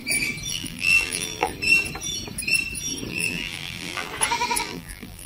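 A goat bleats once, about four and a half seconds in. Short, high chirps repeat throughout.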